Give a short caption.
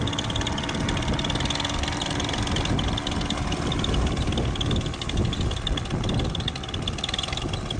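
Paramotor engine idling steadily behind the pilot while gusty wind rumbles on the microphone.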